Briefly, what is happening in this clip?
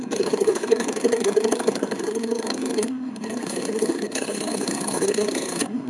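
A small round file rasping back and forth on the steel of a knife blade clamped in a vise, filing out the curved finger notch. The scraping is steady, with several brief breaks.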